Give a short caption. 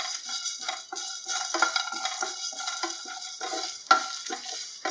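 Wooden spatula stirring dry whole spices (coriander seeds, cumin, fennel, peppercorns and dry chillies) as they dry-roast in a nonstick pan.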